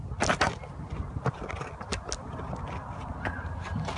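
A few sharp clicks and knocks, two close together about half a second in being the loudest, then fainter ones, over a steady low rumble.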